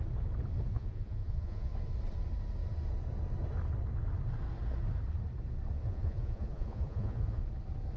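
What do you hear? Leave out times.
Wind rumbling steadily across the microphone of a camera on a moving motorcycle.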